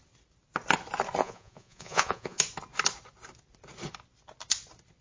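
Plastic rustling and clicking from sports trading cards and a clear plastic storage box being handled and moved, in a string of short, irregular crinkles and light knocks.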